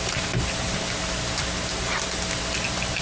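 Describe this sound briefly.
Foil wrapper of a trading-card pack being handled and torn open by hand.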